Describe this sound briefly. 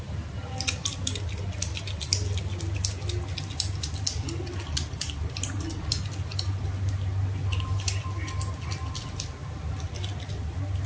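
An otter chewing pellet food with its mouth open, a run of quick, crisp clicking crunches coming in clusters, over a steady low hum.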